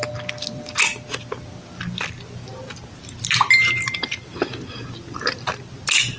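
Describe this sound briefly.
Crunching and chewing of a frozen grape coated in strawberry jello powder, with a few sharp crunches.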